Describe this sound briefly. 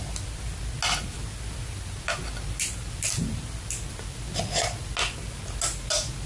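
Small metal scissors prying baked eyeshadows out of a plastic makeup palette: irregular clicks and short scrapes as metal catches on the pans and the powder domes break loose, a few of them sharper and louder.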